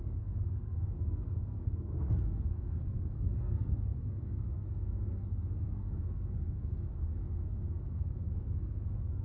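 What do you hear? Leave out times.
Car driving at highway speed: a steady low rumble of road and tyre noise.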